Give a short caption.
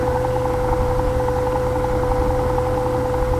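Spinolution Firefly battery-powered electric spinning wheel running at a high speed setting, its motor and flyer giving a steady hum with one clear tone, partly picked up as vibration through the table it stands on.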